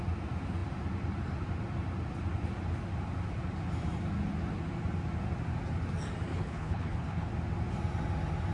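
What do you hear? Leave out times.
Steady low engine and road rumble of a moving city bus, heard from inside the cabin.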